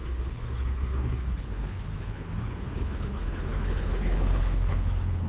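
Street traffic: a vehicle passing close by over a steady low rumble, its noise swelling to a peak about three and a half to four and a half seconds in and then fading.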